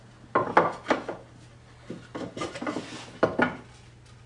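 Two hand-planed Spanish cedar boards handled on a wooden workbench: three clusters of knocks with wood scraping on wood as one board is set down and its edge butted against the other to test the glue joint.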